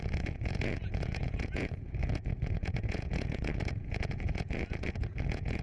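Wind rumbling on the microphone of a bike being ridden at speed over a rough trail, with a rapid, irregular run of rattles and knocks as the bicycle jolts over the ground.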